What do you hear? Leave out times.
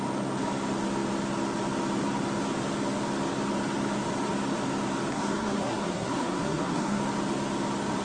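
Cessna 172's 180-horsepower piston engine and propeller running steadily, heard from inside the cockpit as a constant drone with no change in power.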